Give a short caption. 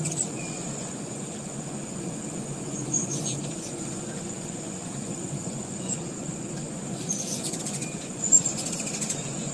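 Ruby-throated hummingbirds' high, squeaky chip notes in short chattering bursts, several times.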